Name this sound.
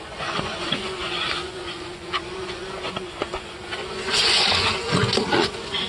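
honey bee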